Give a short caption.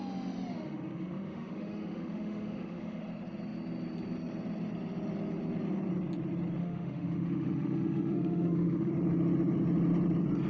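Radio-controlled model fishing boat running on the water with a steady engine-like drone.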